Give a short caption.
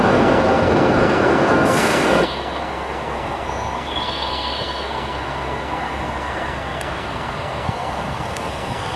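JR West 521-series electric train running through a station, loud rolling wheel-on-rail noise with a steady motor whine.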